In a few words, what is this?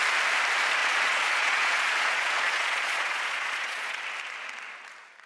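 applause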